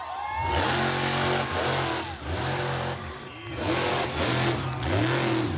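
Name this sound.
monster truck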